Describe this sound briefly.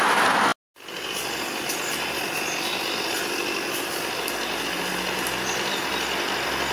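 Passing road traffic.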